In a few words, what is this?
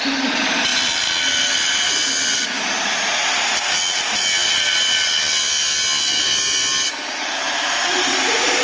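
angle grinder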